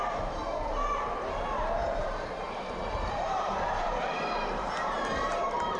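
Boxing crowd shouting and cheering, many voices calling out over one another.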